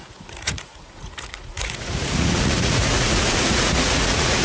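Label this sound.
rain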